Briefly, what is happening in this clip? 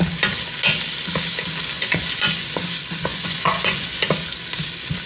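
Onion and garlic sizzling in olive oil in a stainless steel pot.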